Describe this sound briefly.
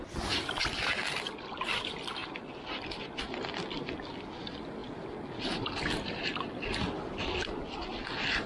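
River riffle running steadily, with irregular bursts of splashing and jacket fabric rustling as a netted trout is handled in the water.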